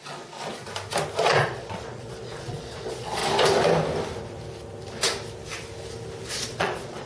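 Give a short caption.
Irregular metal clunks, clicks and knocks as the sheet-metal cover of a homemade welder is fitted and its electrode holder, clamp and cables are handled, over a faint steady hum.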